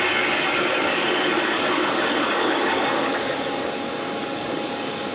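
CNC beam drilling machine drilling steel: steady machine noise with a high whine. A little over halfway the whine thins out and one steady tone remains.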